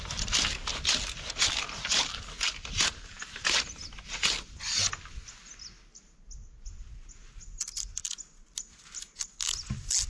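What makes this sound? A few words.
knocks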